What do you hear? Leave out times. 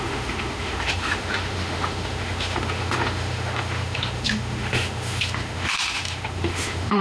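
Close-up eating: scattered crunches of hard, Doritos-coated taco shells being bitten and chewed, with wetter chewing of soft tortilla tacos and burritos.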